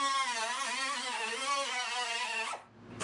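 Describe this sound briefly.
Pneumatic cut-off tool with a small abrasive disc cutting through 18-gauge sheet steel: a high whine whose pitch dips and wavers as the wheel bites into the metal.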